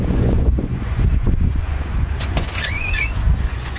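Steady low rumble inside a tour van, with a brief high, wavering squeak about three seconds in.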